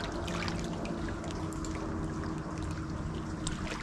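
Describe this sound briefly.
Shallow lake water splashing and trickling around a wading Shar Pei and the shore rocks.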